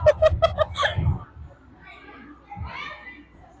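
A girl laughing in a quick run of about seven bursts over the first second, then fainter chatter from other girls in the background.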